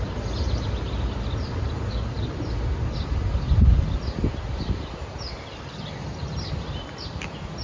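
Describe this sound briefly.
Outdoor ambience while waiting for a train.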